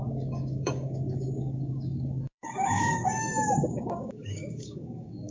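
A rooster crows once, a call of just over a second starting about two and a half seconds in. Before it there is a low steady hum with one sharp click about half a second in.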